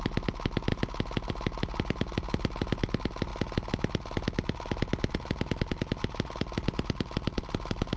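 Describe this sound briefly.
M17B miniature four-stroke model engine running steadily, a fast, even train of sharp exhaust pops. It is noisy and runs a little unevenly while being tuned.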